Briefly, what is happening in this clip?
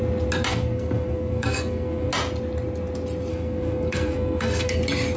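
Metal utensils clinking and scraping against plates or a pot, in irregular clicks and knocks, over a steady low hum.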